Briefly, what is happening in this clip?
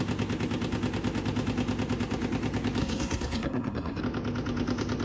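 15 kg top-loading washing machine spinning its tub at high speed on spin: a steady motor-and-drum hum with a fast, continuous rattle.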